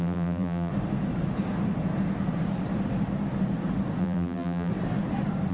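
Industrial laundry machinery running: a steady low hum with an even noise of machinery over it.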